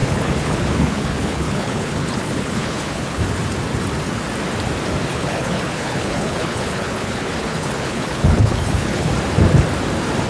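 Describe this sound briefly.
Steady rain falling, with several low rolls of thunder rumbling through it.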